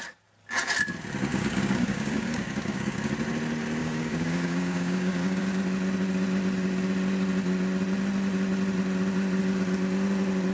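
1973 Johnson 85 hp two-stroke outboard engine, primed with starter fluid, catching about half a second in after two sharp clicks. It runs unevenly for a few seconds, then settles into a steady idle on a garden-hose flushing muff.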